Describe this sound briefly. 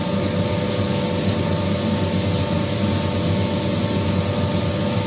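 CNC metal-spinning machine running, its mandrel turning the sheet-metal fan shroud while the forming roller presses and rubs against it: a steady rubbing hiss over the machine's hum and a few steady whining tones.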